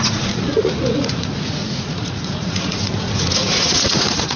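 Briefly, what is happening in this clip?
Domestic fancy pigeons cooing softly over a steady low background hum.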